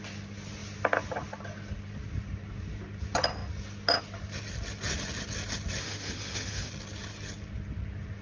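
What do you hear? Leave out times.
Handling noises at a granite mortar and pestle.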